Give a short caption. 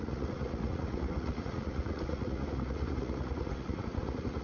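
Hot spring geyser jet spraying up into its stone pool.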